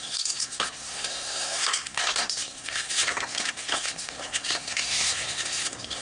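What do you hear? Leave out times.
Construction paper rustling and sliding across a glass tabletop as it is folded and creased, with many sharp clicks and knocks on the tabletop.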